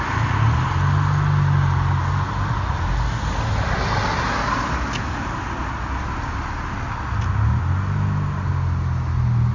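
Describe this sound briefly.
Road traffic on a busy roundabout: a steady wash of tyre and engine noise that swells and eases as vehicles go by, with the low rumble of heavier engines coming and going.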